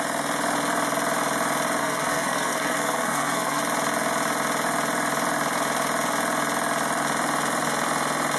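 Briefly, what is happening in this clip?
Wilesco D16 toy steam engine running steadily under steam.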